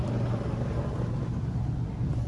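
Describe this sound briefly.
Inside a car in a Laserwash G5 touchless car wash.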